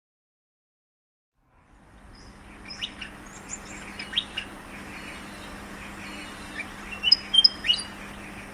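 After about two seconds of silence, outdoor ambience fades in: birds chirping in short, sharp calls, in two flurries, over a faint steady hum.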